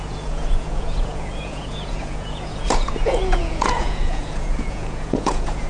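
Tennis ball struck back and forth by rackets in a rally on a grass court: a series of sharp pops starting about two and a half seconds in, roughly a second apart, some in quick pairs.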